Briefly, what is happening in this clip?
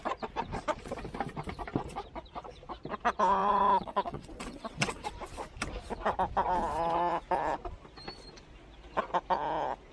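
Chickens clucking.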